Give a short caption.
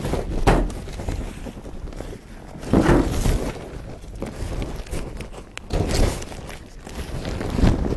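Clothing rustling and scraping against a body-worn camera's microphone as the wearer moves, with irregular thumps and knocks.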